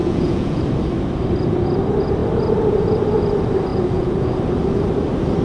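Steady low rumbling drone with a sustained hum running through it, a tension sound bed for a film standoff. A faint high pulsing chirp repeats about twice a second above it and fades out in the later part.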